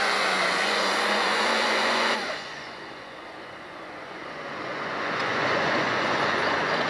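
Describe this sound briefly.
Single-turbo pro stock pulling tractor engine running flat out under load while dragging the sled, with a steady engine drone.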